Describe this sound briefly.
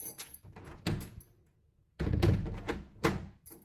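A plastic-framed door's handle and lock being worked.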